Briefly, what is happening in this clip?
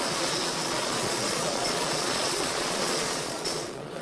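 Steady background hiss.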